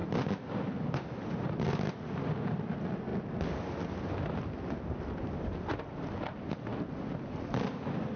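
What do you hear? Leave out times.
Daytime aerial fireworks: a dense, continuous barrage of bursting shells, with many sharp cracking reports over a steady rumble.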